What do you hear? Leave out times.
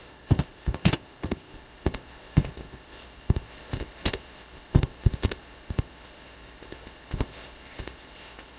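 Computer keyboard typing.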